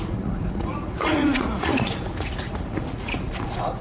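Tennis ball struck hard by a racket with a short grunt from the player about a second in, followed by more sharp ball impacts; the loudest comes just under two seconds in. Faint voices are heard in the background.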